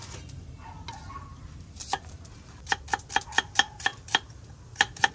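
Chef's knife slicing a small red onion on a thick wooden chopping board. There is a single knock about one and a half seconds in, then a quick run of sharp taps, about four a second, through the second half, over a low steady background rumble.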